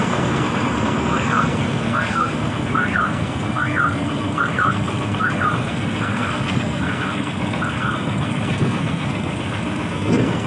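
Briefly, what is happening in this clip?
Farm truck's engine running steadily.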